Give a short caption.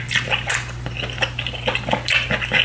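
Close-miked wet chewing of sauce-soaked king crab meat, with many sharp mouth clicks and smacks.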